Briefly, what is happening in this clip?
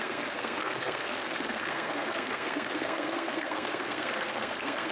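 A small stream of water running and trickling steadily over and between rocks into a pool.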